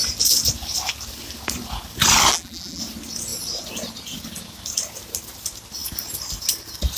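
Horses trotting and cantering loose on grass, with soft scattered hoofbeats. About two seconds in comes a short, loud rush of noise.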